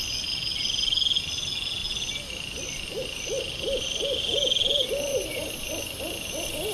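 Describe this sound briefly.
Chorus of night-calling animals.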